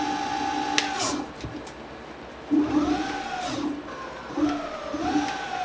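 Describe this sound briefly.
VSETT 10+ electric scooter's hub motor whining under throttle.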